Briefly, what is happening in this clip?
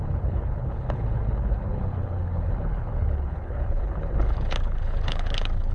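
Bus interior: a steady, low engine rumble from on board a double-decker bus moving in traffic.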